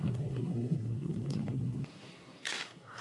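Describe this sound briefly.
Wood fire in a small folding stove crackling and popping, heard up close.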